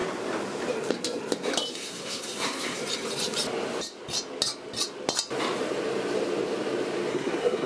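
Metal ladle stirring and scraping in a wok and clanking against its rim, with a cluster of sharp metallic clicks about halfway through, over a steady kitchen din.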